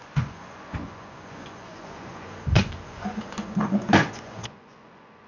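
A few knocks and thumps of hard objects being handled: two single knocks in the first second, a heavier thump near three seconds, then a quick run of clattering knocks, loudest about four seconds in, that stops abruptly just before five seconds.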